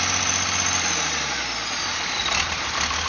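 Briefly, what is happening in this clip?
Freshly overhauled Cummins diesel engine running on its test.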